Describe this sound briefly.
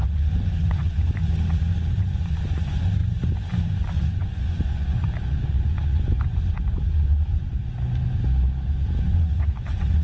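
Polaris Sportsman ACE 570's single-cylinder engine running as the machine drives a rough, muddy trail, a steady low drone with frequent small knocks and rattles.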